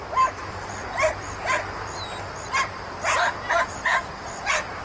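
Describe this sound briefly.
A dog barking over and over.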